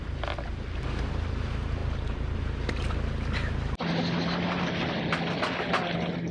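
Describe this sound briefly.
Wind buffeting the microphone on a sailboat deck, a steady low rumble over sea noise.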